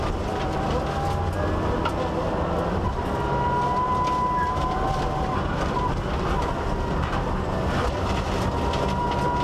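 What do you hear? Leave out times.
Mitsubishi Lancer Evolution VIII rally car heard from inside the stripped cabin while driven hard: its turbocharged 2.0-litre four-cylinder engine running loud under load, over steady road noise.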